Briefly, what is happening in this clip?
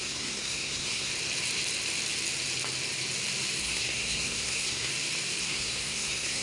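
Pork belly sizzling on a hot ridged grill pan, a steady frying hiss with a few light clicks and three very short gaps.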